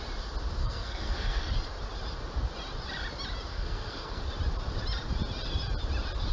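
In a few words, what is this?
parrot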